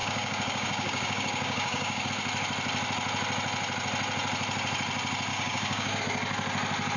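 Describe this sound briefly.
Petrol engine of a homemade mini tractor idling steadily, with an even fast firing pulse.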